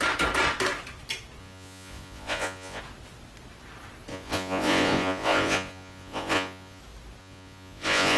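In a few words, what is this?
plastic toy pieces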